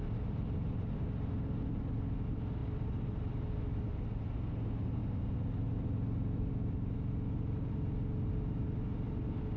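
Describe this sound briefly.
Harley-Davidson Fat Boy Lo's V-twin engine running at a steady cruise, its pitch shifting only slightly, with a steady rush of noise around it.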